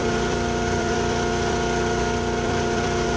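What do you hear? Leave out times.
A machine hum that holds a constant speed, with several fixed tones and no change in pitch or level.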